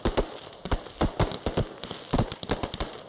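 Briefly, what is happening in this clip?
Fireworks display.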